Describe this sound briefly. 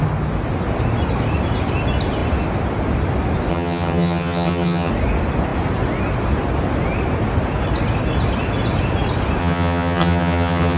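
Wind blowing through trees and dry leaves and buffeting the microphone.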